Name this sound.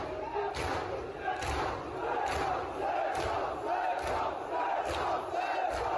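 chest-beating crowd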